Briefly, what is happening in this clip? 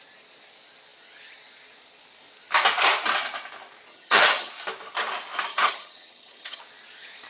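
Several short bursts of clatter and rustling as parts are handled by hand.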